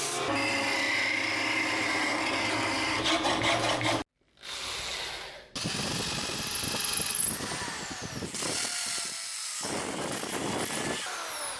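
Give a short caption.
A small wood lathe running with sandpaper held against a spinning beech handle: a steady motor hum under the rasp of sanding. After a cut, rhythmic rasping strokes of a hand tool come in short spurts.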